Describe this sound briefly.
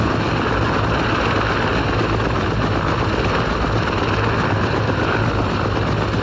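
Boeing CH-47A Chinook tandem-rotor helicopter running on the ground: a steady, unchanging rotor and engine noise with a heavy low hum.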